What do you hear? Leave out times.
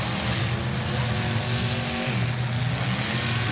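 Demolition derby cars' engines revving up and down, over a continuous din of several engines at once.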